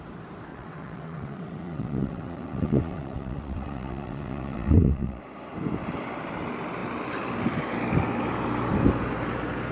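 Diesel engines of tour coaches running as buses pull away through a toll gate, the drone slowly growing louder. A few low thumps of wind on the microphone, the strongest about halfway through.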